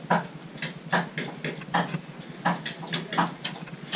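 Footsteps on wooden deck boards: short, irregular knocks, about two to three a second.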